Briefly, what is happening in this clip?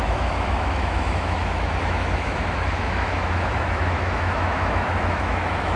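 Steady city traffic noise.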